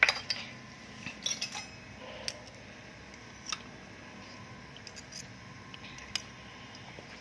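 Small metal spoons clinking and scraping against a miniature steel bowl as curry is spooned into it: a handful of light, sharp clicks spread over otherwise quiet seconds.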